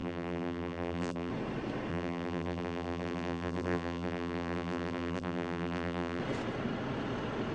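Ford Bronco crawling slowly over a rocky off-road trail: a steady low engine hum with tyre and trail noise, and a few faint clicks.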